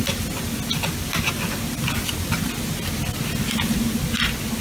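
Small clicks and taps of a crystal-growing tree kit's slotted pieces being fitted and pushed into its plastic stand. There are about five scattered ticks, the loudest a little past four seconds in.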